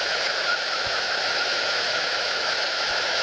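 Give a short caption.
Rushing whitewater of river rapids, a steady loud churning hiss.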